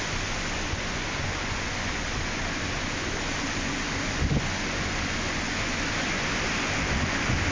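Strong storm wind rushing through the street trees and buffeting the microphone: a loud, steady rushing hiss with low rumbling gusts, one of them about four seconds in.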